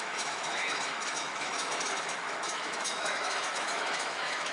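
Copra oil expeller (screw press) running steadily as it crushes dried coconut: a continuous mechanical din with a fast, fine clicking running through it.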